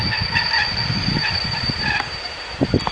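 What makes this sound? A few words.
train horn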